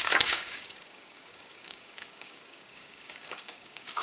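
Rustling and light clicks of a K-pop album's paper pages and packaging being handled. A brief burst comes at the start and another near the end.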